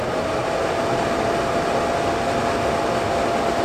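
Elechomes HEPA air purifier's fan running at speed level 3: a steady rush of air with a faint steady hum in it. It grows slightly louder in the first moment as the fan comes up to speed, then holds even.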